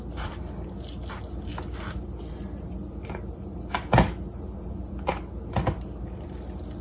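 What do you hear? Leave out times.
Hands pulling meat and skin off a rotisserie chicken.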